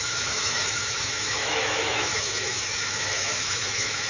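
Water from a shower head spraying onto plastic Dyson cyclone parts in a bath, a steady hiss, as the last of the dust is rinsed out of them.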